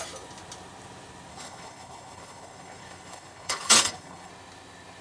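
A metal skimmer scrapes and clanks against an iron kadai as fried snack balls are scooped out of bubbling oil, with a sharp double clank about four seconds in. Steady frying sizzle runs underneath.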